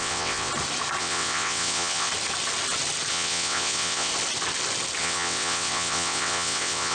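Pasta al tonno cooking in a pan on the stove: a steady sizzling hiss, with a few faint ticks.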